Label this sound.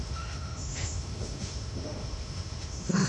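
animal calls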